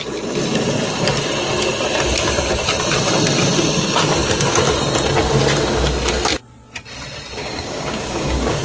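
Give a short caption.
OO gauge model locomotive running on the layout: a faint steady whirr from its small electric motor, with light clicks of wheels on the rails.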